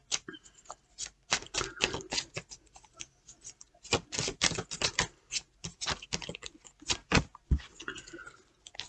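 Tarot cards shuffled by hand: a quick, irregular run of short papery clicks and snaps, with a brief lull a little over three seconds in.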